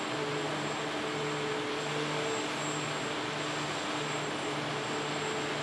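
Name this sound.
transporter engine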